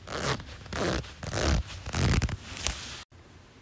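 Zipper on a fleece jacket being pulled, with clothing rustling, in about five quick strokes that stop abruptly a little over three seconds in.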